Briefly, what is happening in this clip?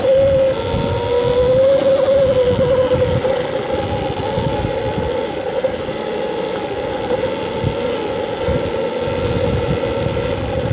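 Electric dirt bike's motor whine while riding, its pitch rising and falling with speed, over a rough low rumble from the ride.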